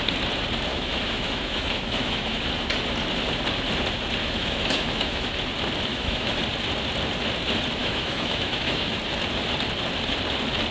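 Steady rain falling, an even hiss with a few faint drop ticks here and there.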